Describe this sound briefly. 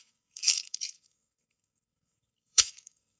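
Hatchet chopping down onto a large pine cone on a concrete tabletop: about six sharp, cracking chops at uneven intervals, one of them a longer crunch.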